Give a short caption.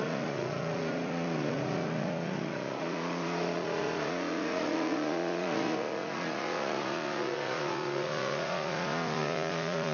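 363 cubic inch Ford small-block stroker V8 running on an engine dyno.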